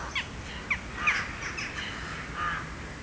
Vienna, Donaupark - Crows at Dusk (schuettelgrat)
Crows at dusk.
Vienna, Austria, 27 February 2011